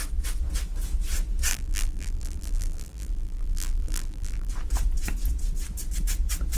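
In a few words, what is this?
paintbrush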